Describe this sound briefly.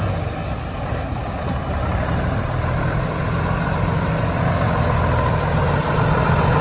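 Heavy truck engine running.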